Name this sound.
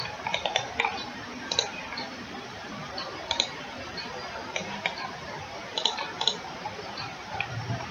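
computer mouse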